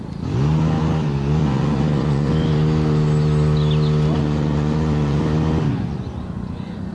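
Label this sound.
strimmer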